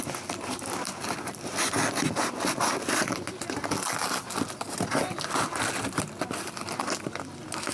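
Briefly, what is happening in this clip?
A knife blade slitting packing tape and cardboard on a shipping box, with irregular scraping, crackling and tearing as the tape and cardboard are cut and pulled apart.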